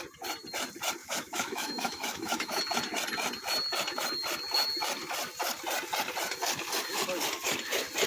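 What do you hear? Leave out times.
Bullock-driven iron gear drive turning a flywheel chaff cutter, giving a steady fast rasping, grinding clatter of gears and blades.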